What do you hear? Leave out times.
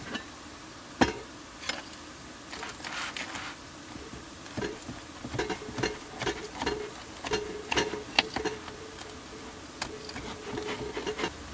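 Table knife and fork working on a toasted sandwich on a wooden cutting board. Scattered clicks and taps.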